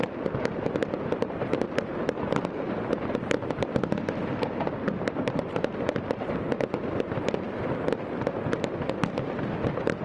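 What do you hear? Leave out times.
Aerial fireworks display.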